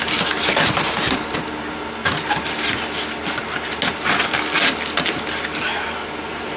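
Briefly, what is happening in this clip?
A cardboard shipping box being opened and unpacked by hand: cardboard flaps scraping and packing material rustling and crinkling, with many short clicks and taps.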